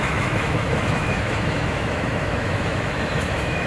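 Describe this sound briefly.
Double-stack intermodal container train passing at speed: the steady rumble of loaded well cars, their wheels running and clicking on the rails.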